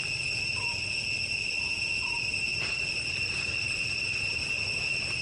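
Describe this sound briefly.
Insects droning steadily in the forest, one continuous high-pitched tone with a higher overtone.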